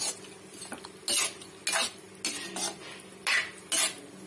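A metal spoon stirring chicken gravy in a stainless-steel pan, scraping and clinking against the pan about six times, with a steady low hum underneath.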